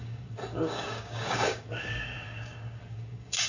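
Folding knife scraping and slicing at a paper Priority Mail envelope, with rasping strokes about half a second in and a short, loud rasp near the end as the blade cuts through. A steady low hum runs underneath.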